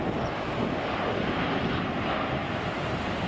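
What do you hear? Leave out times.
Twin Rolls-Royce Trent 1000 turbofans of an Air New Zealand Boeing 787-9 at take-off thrust as the jet rotates and climbs out: a loud, steady jet noise.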